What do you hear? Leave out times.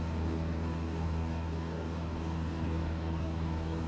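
Taylorcraft BC12D-85 light plane's four-cylinder Continental C85 engine and propeller running steadily at cruise, heard inside the cabin as an unchanging low drone over a rush of air.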